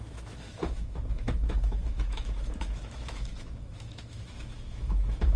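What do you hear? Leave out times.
Plastic shrink wrap being torn and crinkled off trading card boxes while packs are pulled out and handled, with scattered clicks and taps of cardboard, over a low background hum.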